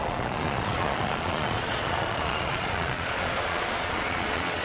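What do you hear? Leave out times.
Boeing 737-800's CFM56-7B jet engines at takeoff thrust during the takeoff roll: a loud, steady rush with faint whining tones that slide down in pitch as the jet passes.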